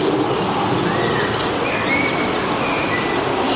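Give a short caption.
Birds chirping over a low, steady rumble from the approaching steam locomotive TKVJ No. 12, which slowly grows louder.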